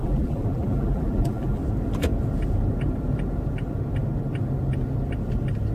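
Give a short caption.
Steady low road rumble of a car driving, heard from inside the cabin.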